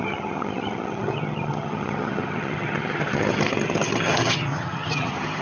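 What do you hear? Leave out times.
Outdoor street ambience: a steady low hum.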